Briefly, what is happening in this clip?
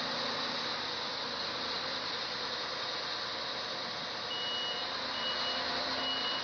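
Claas Lexion 760 combine harvester's diesel engine running steadily as the machine drives on its front tracks.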